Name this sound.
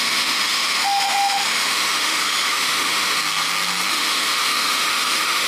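antenna rotator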